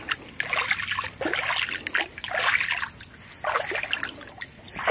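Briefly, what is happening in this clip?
Water splashing and dribbling in a string of irregular splashes as a dolphin surfaces close beside a kayak.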